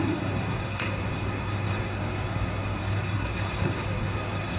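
Close handling of a steel fishing hook and red line as a knot is drawn tight: faint rubbing and scratching, with one sharp click about a second in and a softer one near the end, over a steady low hum.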